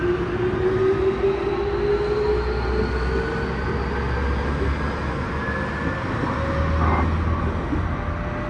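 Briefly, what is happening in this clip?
Tokyu new 5000 series train's Hitachi IGBT-VVVF inverter and traction motors whining under acceleration, several tones climbing steadily in pitch over the rumble of wheels on rail, heard from inside the car.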